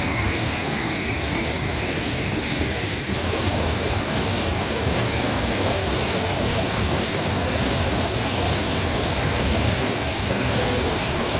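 Water pouring over a stepped weir into shallow whitewater, a steady rushing noise with no breaks. The stream is running high and fast after heavy rain.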